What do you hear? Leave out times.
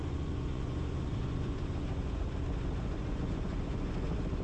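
Helicopter engine and rotor noise inside the cabin in flight: a steady drone with steady low tones.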